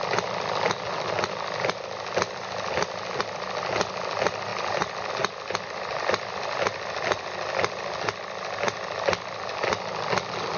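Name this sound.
model engine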